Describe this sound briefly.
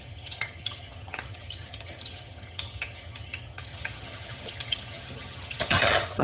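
Cornstarch-battered shrimp frying in hot oil in a nonstick pan.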